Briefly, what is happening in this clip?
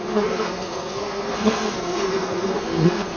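Flies buzzing, the buzz wavering and gliding up and down in pitch as they move about.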